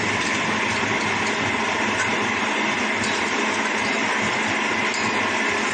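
A steady, even whir like a small electric motor or blower running without a break.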